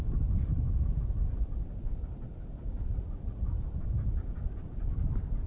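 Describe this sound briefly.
Wind buffeting an outdoor camera microphone: a loud, gusting low rumble, with rustling as the wearer walks through tussock grass.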